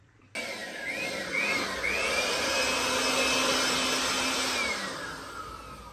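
Handheld corded electric air blower switched on about half a second in, its motor whine rising in a few short surges before it runs steadily with a rush of air. About four and a half seconds in it is switched off and the motor spins down, the whine falling and fading.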